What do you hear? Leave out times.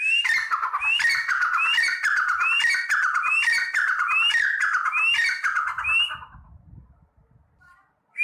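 Grey francolin (teetar) calling.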